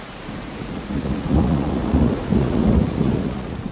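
Steady rain with a roll of thunder that builds about a second in and dies away near the end.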